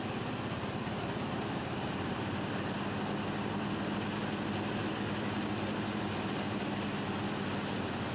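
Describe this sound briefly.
Rice thresher's engine running at a steady speed, an even drone that holds without change.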